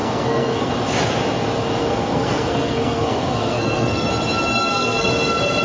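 Osaka Metro 24 series subway train's IGBT-VVVF inverter and traction motors whining as the train starts to pull out, over a rumble from the wheels. Steady whine tones fill in from about three and a half seconds in, and one climbs in pitch near the end as the train gathers speed. A short hiss comes about a second in.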